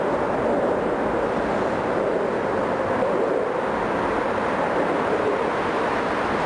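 Steady, loud drone of traffic on the elevated Brooklyn-Queens Expressway overhead.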